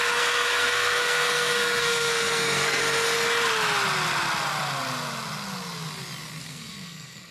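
Corded electric drill running at a steady full speed with a high whine, then let off about three and a half seconds in and spinning down, the whine falling in pitch until the chuck stops near the end.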